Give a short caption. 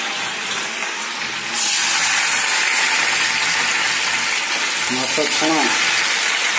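Masala-marinated fish pieces sizzling in hot oil in a steel wok.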